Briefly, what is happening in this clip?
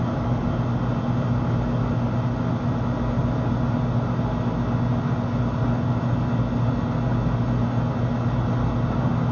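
Steady low machine hum at a constant pitch.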